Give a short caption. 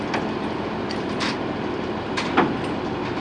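A mobile crane's engine running steadily, with sharp metallic clanks of steel on steel as the rebar load is rigged.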